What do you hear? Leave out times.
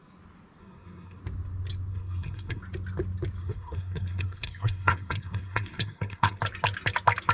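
Motor oil pouring from a plastic jug through a funnel into a Jeep Cherokee XJ engine's oil filler, refilling the engine after an oil change.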